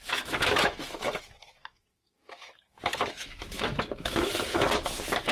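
Paper instruction sheet being unfolded and handled: crisp rustling and crinkling of paper, breaking off for about a second in the middle.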